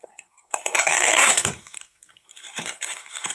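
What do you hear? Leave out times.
Brown packing tape being cut with scissors and ripped off a clear plastic box, with the plastic crinkling: a string of short rips and crackles.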